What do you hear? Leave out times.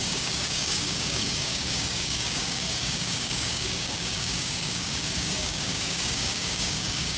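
Chicken thigh steaks sizzling steadily in oil on a flat-top griddle, played in reverse.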